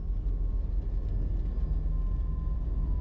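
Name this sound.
jet airliner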